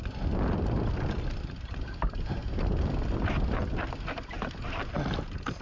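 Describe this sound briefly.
Mountain bike riding down rough rock: the tyres rumble over stone slabs, and the bike rattles and clatters with many sharp knocks, over a steady low rumble of wind on the microphone.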